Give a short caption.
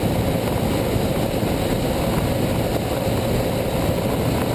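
2009 BMW R1200GS flat-twin engine running at a steady cruising speed, mixed with wind rushing over the microphone and a constant rattle from the loose, broken camera mount.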